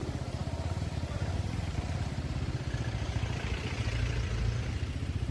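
Motorcycle engine running at low speed, a steady low throb of firing pulses heard from the rider's seat.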